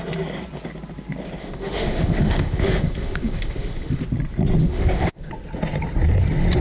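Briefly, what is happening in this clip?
Muffled underwater sound picked up through a GoPro's waterproof housing.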